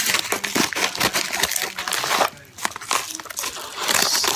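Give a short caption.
A yellow padded mailer being cut open with scissors and handled, its paper crinkling and rustling.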